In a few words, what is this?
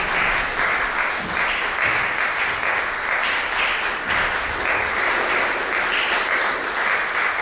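applause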